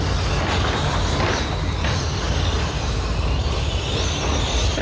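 Electric 1/10-scale RC short course trucks running on a dirt track, heard at a distance: a faint high motor whine that rises near the end, over outdoor background noise, with a few light knocks from the trucks, the loudest near the end.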